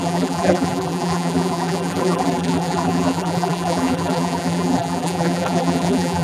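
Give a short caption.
A metal ladle stirring a large aluminium pot of simmering meat curry, over a steady low rushing cooking noise.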